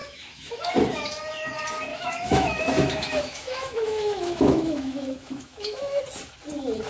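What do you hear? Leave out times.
Voices talking in the background in a small room, indistinct and without clear words.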